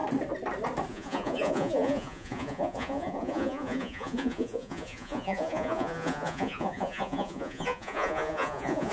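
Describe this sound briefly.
Domestic pigeons cooing, mixed with chickens clucking, in a steady stream of overlapping low calls.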